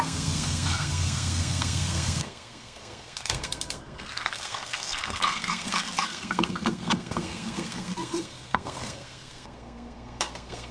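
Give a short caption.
Beef patties and buns sizzling on a flat-top griddle, with metal spatula scrapes and clicks.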